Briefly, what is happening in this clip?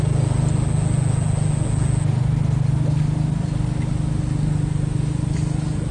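A low, steady engine hum that slowly fades away.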